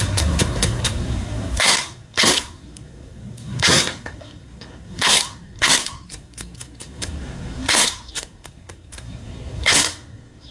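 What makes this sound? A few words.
airsoft rifle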